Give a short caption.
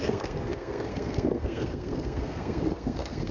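Wind buffeting the microphone of a bicycle being ridden, with a steady rumble throughout.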